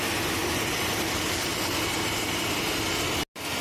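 Truck engine running with a steady hum, broken by a moment of silence near the end.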